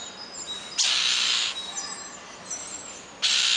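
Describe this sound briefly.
Common starlings calling around a nest box.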